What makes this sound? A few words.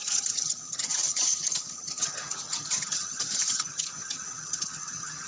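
boiling soup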